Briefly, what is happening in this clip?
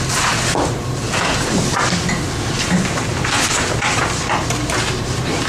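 Sheets of paper rustling and being handled, with scattered small clicks and taps over a quiet room hum.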